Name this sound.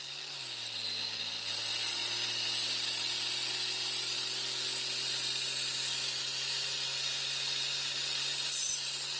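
angle grinder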